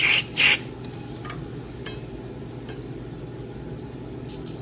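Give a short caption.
Aerosol brake cleaner sprayed through a thin straw into the jets of a Mikuni carburetor.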